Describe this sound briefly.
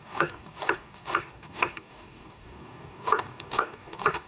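A kitchen knife chops bell pepper on a wooden cutting board: sharp, irregular knocks of the blade against the board.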